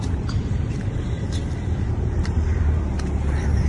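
Steady low rumble of outdoor background noise, with a few faint ticks.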